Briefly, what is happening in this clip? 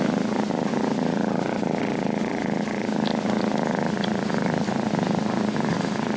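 Domestic cat purring steadily and faintly, with a few light clicks now and then.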